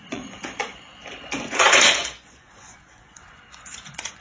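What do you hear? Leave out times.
Cordless drill with a keyless chuck being run in short bursts while a twist bit is fitted.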